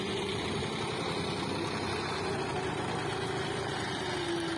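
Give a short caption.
Farm tractor's diesel engine running steadily while its front-end loader raises a bucket of manure.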